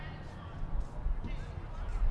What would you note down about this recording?
Outside South Hall North Entrance. Set on top of the short wall dividing the bike storage from the pathway. Facing West towards South Hall Quad. Sunny and warm out. Placed about 4ft off the ground on a small tripod. No dead cat used.